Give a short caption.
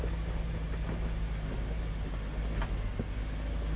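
Jeep Wrangler JL crawling slowly over a rocky trail: the engine runs steadily at low revs, with a few sharp knocks of tyres and suspension on rocks.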